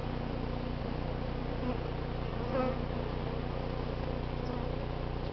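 Steady hum of a large mass of feral honey bees, a colony disturbed during a cut-out from a barbecue grill. A brief louder buzz comes about three seconds in.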